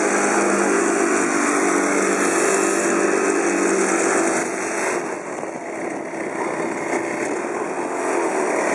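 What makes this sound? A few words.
small engine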